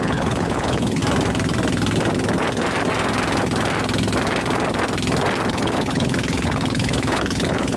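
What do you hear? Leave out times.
Engine of a wooden boat running steadily under way, a low rough chugging with wind and water rushing past.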